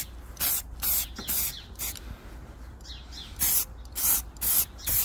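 Aerosol can of grey spray primer hissing in about a dozen short bursts, two or three a second, with a pause of about a second midway: light, quick passes to undercoat miniatures without overdoing it.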